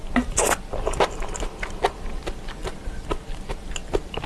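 Close-miked eating: chewing of broth-soaked rice with irregular wet mouth clicks and smacks, and a wooden spoon scooping in a ceramic bowl.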